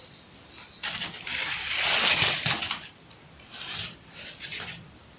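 Rough scraping and rustling noises, several scuffs in a row over about four seconds, the loudest one and a half to two and a half seconds in.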